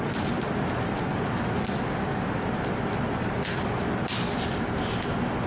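Scattered crinkles and clicks from a plastic-and-foil wrapped umaibo corn puff stick being handled and broken, with two sharper cracks a little after halfway, over a steady hiss.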